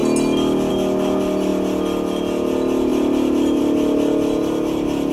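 Darley Champion electromechanical siren sounding a steady, held tone during a short alert test.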